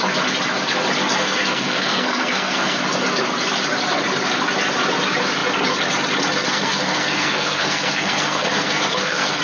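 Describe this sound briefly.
Steady running and trickling water from an aquarium's water circulation, as from a filter outflow into the tank, with a faint steady hum underneath.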